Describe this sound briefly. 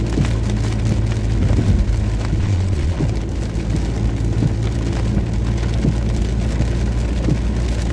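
A car's engine and tyres drone, heard from inside the cabin while driving in rain, with rain on the windscreen.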